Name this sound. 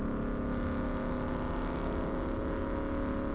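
car engine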